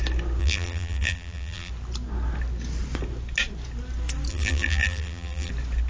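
Lock pick working the pins of a brass Yale pin-tumbler cylinder under tension: faint, scattered small metallic clicks and scrapes, with one sharper click a little past the middle.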